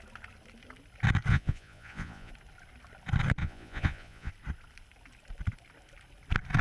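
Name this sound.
water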